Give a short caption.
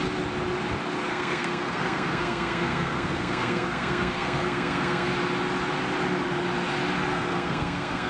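Claas Jaguar 860 self-propelled forage harvester chopping grass for silage, a loud steady machine drone, with the tractor pulling the trailer running alongside.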